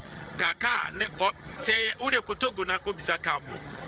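A man talking, over a steady low background rumble.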